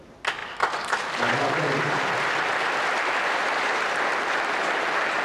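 Audience applauding: a few single claps, then dense clapping from about a second in, which fades near the end.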